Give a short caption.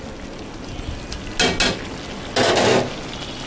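A utensil knocks and scrapes against a cooking pan several times.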